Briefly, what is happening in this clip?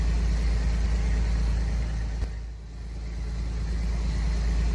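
Tractor engine sound running steadily with a deep, even hum.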